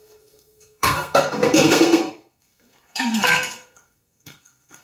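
Stainless steel pots and kitchenware clattering and clinking as they are lifted out of a dishwasher's racks. There is a longer burst about a second in and a shorter one about three seconds in.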